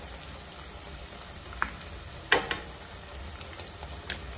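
Masala paste frying in oil in a kadhai, a steady sizzle, with a few sharp clinks of a spoon against a steel bowl, the loudest a little past halfway.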